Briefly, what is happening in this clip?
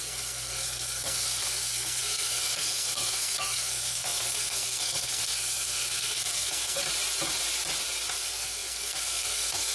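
Vegetables, peppers among them, sizzling as they fry in a stainless steel pan, with a spatula scraping and clicking against the pan as they are stirred.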